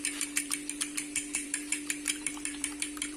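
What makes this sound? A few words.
fork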